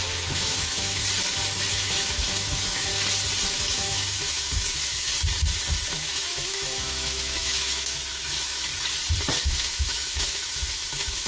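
Sliced onions, ginger and lemongrass sizzling in olive oil in a stainless steel pot over low heat, stirred with a wooden spoon that scrapes and knocks against the pot, the loudest knocks about five seconds in.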